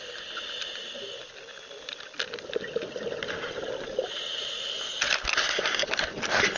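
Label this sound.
scuba regulator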